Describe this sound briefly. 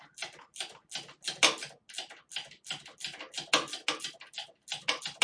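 Ratchet clicking in quick runs of strokes, with a few metallic clinks, as a bolt on a Harley Dyna's upper engine mount is run in and tightened.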